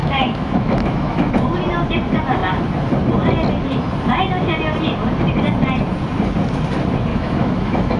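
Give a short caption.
Steady rumble of a local passenger train running, heard inside the carriage.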